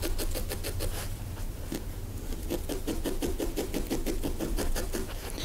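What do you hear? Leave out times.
Felting needle stabbing repeatedly through wool into a foam felting pad as an ear is felted onto a wool bear.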